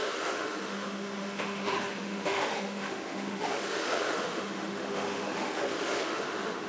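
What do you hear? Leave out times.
Electric juicer running with a steady motor hum, grinding watermelon chunks with their rind as they are pressed down the feed chute with a plunger. The grinding swells and eases as each piece goes through.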